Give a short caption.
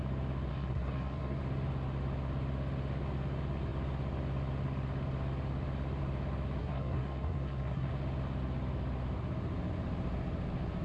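Cub light aircraft's piston engine and propeller running steadily in cruise, heard loud from inside the cockpit with rushing air.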